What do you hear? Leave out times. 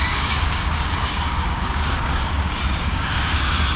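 Serpent SRX8 GTe 1/8-scale electric RC GT car's brushless motor whining, rising and falling in pitch as it accelerates and slows around the track.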